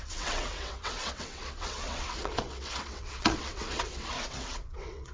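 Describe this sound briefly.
A 3-inch disposable paintbrush rubbing and scraping in repeated strokes as primer is brushed into the ceiling-to-wall corner over freshly sprayed texture.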